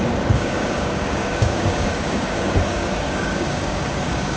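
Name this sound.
machinery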